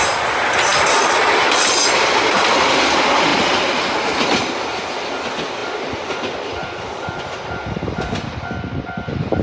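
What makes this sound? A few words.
crossing alarm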